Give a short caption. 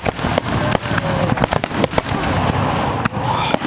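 Aerial fireworks display: shells bursting and crackling one after another.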